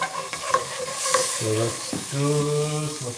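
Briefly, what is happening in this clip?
Beef stock and chopped garlic sizzling in a hot stainless steel pot while a metal spoon stirs and scrapes the bottom to deglaze it, with repeated clicks of metal on the pot.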